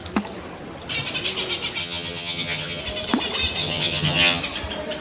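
A shrill, rapidly pulsing wildlife call sets in about half a second in and carries on steadily. Two sharp knocks of the wooden paddle against the canoe come before and during it.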